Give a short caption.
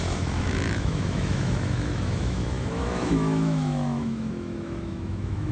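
Car engines revving and accelerating past on a street.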